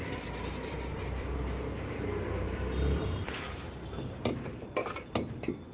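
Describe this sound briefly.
Street traffic: a steady rumble of passing vehicles.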